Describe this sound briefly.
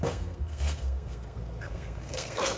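Kitchen tap running into a stainless steel sink as things are rinsed, with repeated knocks and clatter of items handled in the sink.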